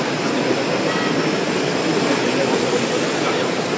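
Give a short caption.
Steady mechanical running noise of packaging machinery, mixed with indistinct background voices of an exhibition hall.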